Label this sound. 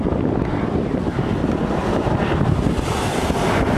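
aircraft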